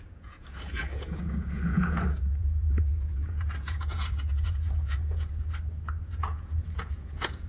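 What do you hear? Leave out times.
Scattered clicks, taps and rubbing as a headlight is handled and fitted into a metal headlight bucket on a wooden workbench.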